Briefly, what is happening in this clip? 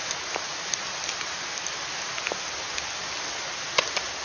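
Heavy rain pouring steadily, an even hiss with scattered sharp ticks.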